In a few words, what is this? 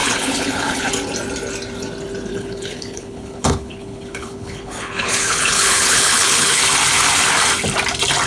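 tap water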